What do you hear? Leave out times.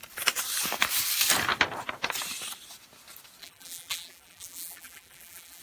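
Sheets of lined paper rustling as pages are handled and flipped, with light taps and clicks.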